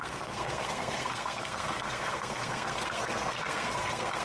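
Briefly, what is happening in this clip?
Pot of creamy chicken macaroni soup bubbling at a simmer: a steady crackle of many small pops and gurgles from the thick broth.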